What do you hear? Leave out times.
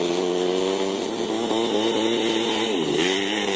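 Go-kart engine running hard, its pitch rising and falling as the revs climb and drop.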